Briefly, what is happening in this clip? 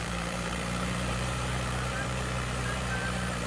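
Modified Mahindra Arjun 605 4x4 tractor's diesel engine running steadily under load while pulling a tillage implement through loose soil. Its note shifts slightly a couple of times.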